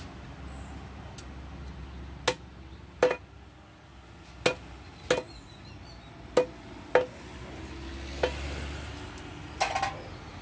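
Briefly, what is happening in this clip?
A heavy knife chopping through a walking catfish into a wooden log chopping block: a couple of dozen sharp chops at irregular intervals.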